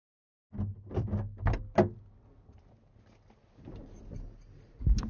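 Handling noises inside a parked car's cabin: a run of sharp knocks and rattles starting about a second in, a quieter stretch, then louder knocking near the end, over a low steady hum.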